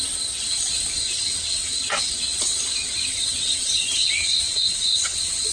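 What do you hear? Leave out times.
Steady high-pitched drone of insects in the forest.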